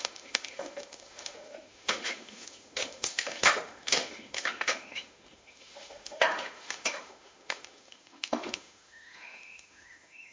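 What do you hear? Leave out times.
Wood fire crackling and popping in a metal fire box, many sharp pops in quick succession.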